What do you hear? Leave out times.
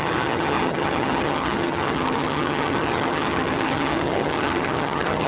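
Excavator's diesel engine running loud and rough.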